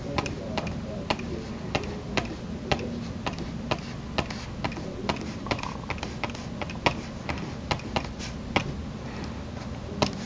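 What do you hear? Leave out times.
A stylus nib tapping and clicking on a graphics tablet as feather brush strokes are stamped down.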